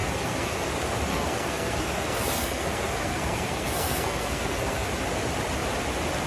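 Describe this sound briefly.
Shallow river riffle rushing over rocks: a steady wash of flowing water.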